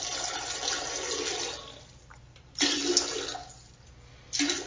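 A French bulldog urinating into a toilet bowl: a steady splashing stream into the water for about two seconds, then two short spurts.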